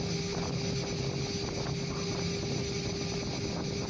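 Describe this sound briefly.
CNC engraving machine's spindle running at a steady, constant pitch while its fine engraving bit cuts lettering into aluminium composite panel (ACP).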